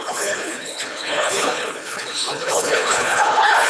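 Indoor pickup basketball game: players calling out to each other while a basketball bounces on the hardwood court, in a large gym hall.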